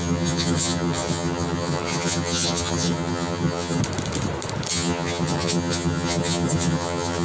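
Crinkling and crackling of the plastic wrappers of individually wrapped chocolate cookies as a hand handles and opens them, in many short, irregular crackles over a steady low background rumble.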